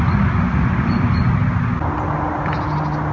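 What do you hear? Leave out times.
Small birds chirping at intervals over steady outdoor background noise.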